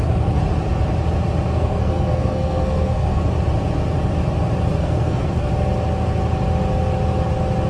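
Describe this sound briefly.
Inside the cabin of a 2010 New Flyer DE40LFA diesel-electric hybrid bus under way.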